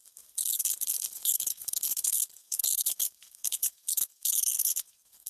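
High-pitched scratchy bursts in several short clusters with abrupt silent gaps, from hands mounting a small star tracker onto a camera tripod.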